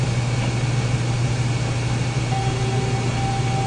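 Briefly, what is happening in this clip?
Steady low hum with faint hiss: background noise of an old video recording, with no distinct sound event.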